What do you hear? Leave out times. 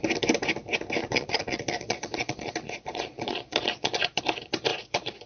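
A small screw being driven through a plastic sleeper of model railway track into the wooden baseboard with a precision screwdriver.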